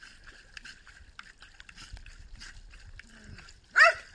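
Water splashed by hand and dripping in a pool, then one short, sharp dog bark about four seconds in.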